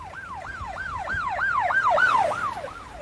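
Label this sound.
siren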